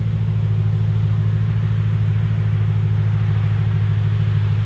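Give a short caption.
BMW M3 E92's V8 revved at standstill through a Supersprint full exhaust with sports cats, centre resonators and open, valve-free test end pipes.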